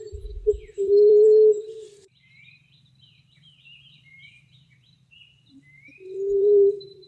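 Emerald dove calling: low, soft coos about a second long each, rising slightly, each led by a short note. In a four-second gap between coos, faint high chirps of small birds.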